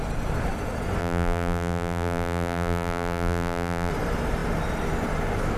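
City bus heard from inside near the front: a steady low rumble of the engine and road noise while the bus drives along, with a faint whine that slowly shifts in pitch.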